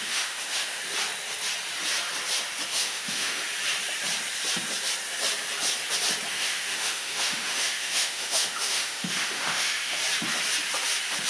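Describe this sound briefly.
Stiff long-handled brush scrubbing a wet, soapy rug in quick repeated strokes, a wet swishing hiss.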